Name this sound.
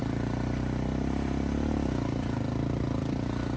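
quad bike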